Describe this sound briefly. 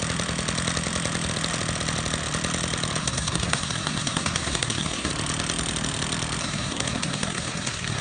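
Oshima VX330 brush cutter's two-stroke petrol engine running, first at a low steady speed.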